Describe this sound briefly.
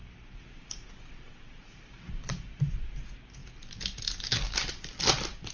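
Wrapper of a hockey card pack torn open and crinkled.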